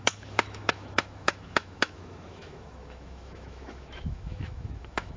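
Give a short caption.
Steady hammering.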